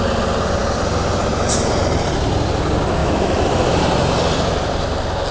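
A 2015 Can-Am Spyder RT three-wheeled motorcycle running steadily under way, its engine heard under wind and road noise. The sound swells a little mid-way and then eases. There is a short click about one and a half seconds in.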